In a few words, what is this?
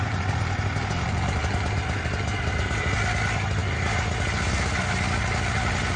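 trike engine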